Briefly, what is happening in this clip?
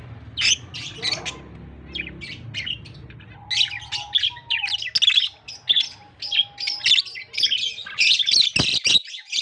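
Lovebirds chirping.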